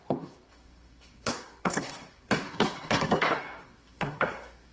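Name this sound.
knocking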